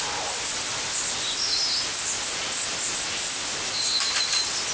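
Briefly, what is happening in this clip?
Steady faint hiss with faint, high, short bird chirps recurring in the background.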